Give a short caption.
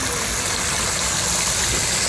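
A steady rushing noise like running water.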